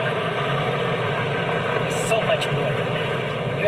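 Steady background rumble with faint, indistinct voices.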